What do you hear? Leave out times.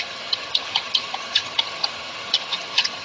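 Computer keyboard being typed on.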